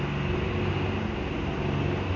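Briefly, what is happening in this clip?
Piper PA-23-250 Aztec twin-engine plane climbing out after takeoff, over a steady rush of distant traffic noise.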